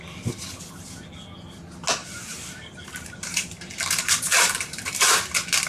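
Foil trading-card pack wrapper being crinkled and torn open by hand, in a run of sharp crackles that is loudest about four to five seconds in. A single sharp click comes about two seconds in.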